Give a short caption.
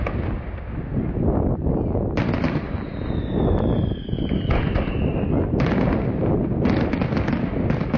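Aerial firework shells bursting, sharp bangs over a continuous rumble.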